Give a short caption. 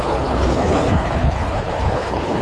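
Street traffic passing through an intersection: car engines and tyres, mixed with wind rumbling on the microphone.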